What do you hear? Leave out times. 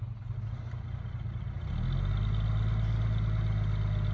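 Diesel engine of a small Komatsu crawler bulldozer working, revving up and dropping back several times as the load comes on and off.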